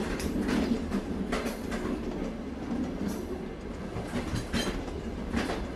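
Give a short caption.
Freight train cars rolling past, with a steady low rumble and the clickety-clack of wheels striking rail joints.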